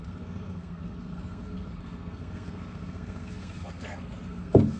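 Honda outboard motor running steadily at low speed, with water sounds around the boat. A single sharp thump comes near the end.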